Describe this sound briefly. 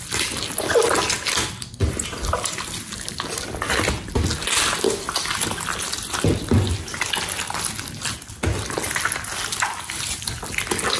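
A large mass of store-bought slime mixed with clay, squeezed, stretched and folded by hand.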